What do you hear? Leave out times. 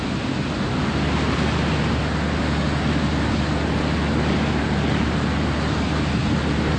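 Wind noise on a camera mounted outside a Jodel DR1050 light aircraft in flight, with the steady low drone of its piston engine and propeller underneath.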